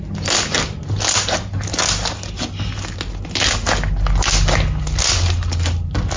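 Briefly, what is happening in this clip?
Crunchy slime being squeezed and pressed by hand.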